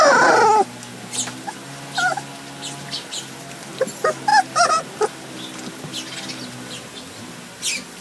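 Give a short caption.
Young puppies whimpering and squeaking.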